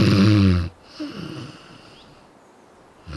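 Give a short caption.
Snoring for a sleeping dormouse.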